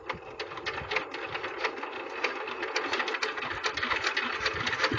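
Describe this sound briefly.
Single-cylinder diesel engine of a walk-behind power tiller being hand-cranked.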